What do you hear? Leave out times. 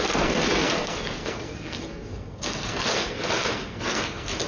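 Plastic bag crinkling and cardboard packing rustling and scraping as a radio wrapped in plastic with cardboard end inserts is lifted out of its carton and unwrapped, on and off, with a few sharper knocks of cardboard.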